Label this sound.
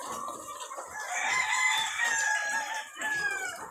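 chicken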